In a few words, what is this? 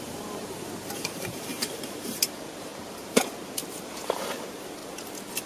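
camping gear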